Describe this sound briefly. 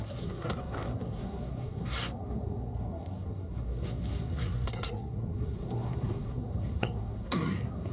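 Metal tools and parts clinking and scraping during work on a car's front suspension, over a steady low hum.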